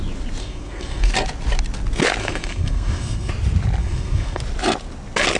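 Dry grass and dirt crunching and crackling as dirt is scooped by hand onto a paper plate, with a handful of sharp crackles, loudest about two seconds in and again near the end. A low rumble from the handheld camera runs underneath.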